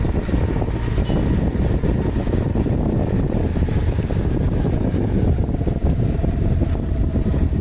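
Steady engine hum and wind rush of a motorcycle riding along a street, heard from the seat, with wind buffeting the microphone.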